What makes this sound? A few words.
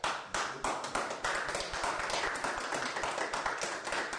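applause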